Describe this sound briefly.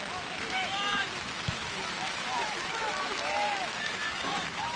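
Steady rain hiss, with faint distant shouts and calls scattered throughout.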